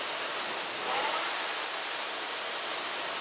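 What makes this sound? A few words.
rowing machine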